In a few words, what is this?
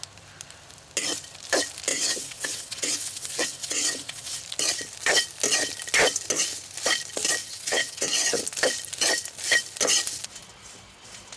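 wok stirring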